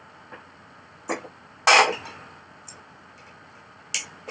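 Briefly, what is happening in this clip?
Scattered clicks and knocks from handling a badminton racquet stringing machine and its clamps and tools.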